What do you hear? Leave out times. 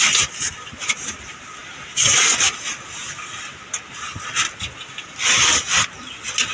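Scattered rustling and scraping.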